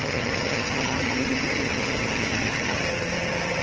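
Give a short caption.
Hitachi crawler excavator working: the diesel engine hums steadily while the hydraulic whine rises and falls in pitch as the boom and bucket move through the soil. A few short knocks come from the machine as it works.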